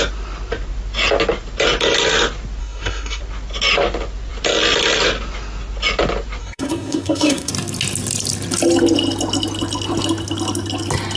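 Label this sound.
bowls, faucet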